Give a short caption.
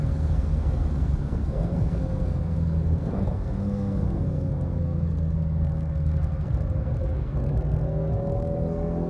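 2017 Ford Mustang's engine heard from inside the cabin, pulling hard at high revs on a race track. Its pitch climbs and breaks off several times as it shifts up through the gears and lifts and downshifts for corners.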